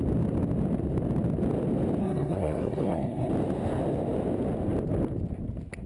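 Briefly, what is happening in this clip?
Hoofbeats of a horse moving fast over a grassy, sandy track, heard from a rider's helmet camera.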